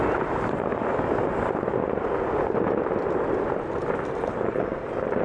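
Fireworks going off: a dense, continuous crackle of many small pops.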